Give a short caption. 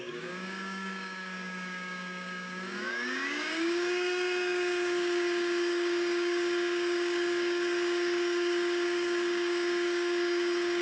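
Blendtec Designer 625 blender motor running with no jar on the base during a timed program.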